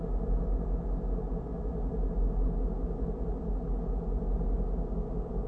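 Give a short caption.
An idling engine giving a steady, unchanging low drone with a constant hum, heard from inside a parked vehicle.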